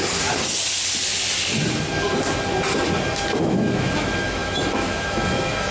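Steady machinery hum in a large metal aircraft cargo hold, with a rush of hissing air for about two seconds near the start and scattered knocks and footsteps.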